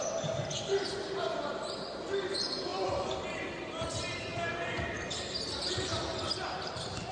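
Basketball being dribbled on a hardwood court in a large arena, with voices and crowd murmur in the background.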